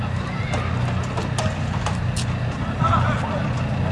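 Soccer-field ambience: distant shouts from players and spectators, with scattered sharp taps of footsteps and ball contacts, over a steady low hum. The voices grow louder about three seconds in.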